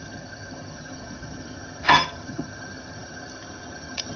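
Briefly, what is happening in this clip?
Pot of vegetable soup at a rolling boil, giving a faint steady bubbling hiss.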